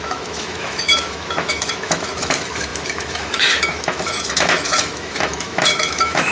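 A metal utensil stirring a thick spice-and-yogurt marinade in a glass bowl. It knocks and clinks against the glass in an irregular rhythm, and each clink rings briefly.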